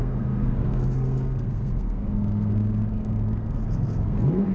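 Audi R8's 5.2 FSI V10 with a Fabspeed valved exhaust, running steadily while driving, heard from inside the cabin. Its pitch steps down a little about two seconds in, and near the end there is a quick rise and fall in pitch.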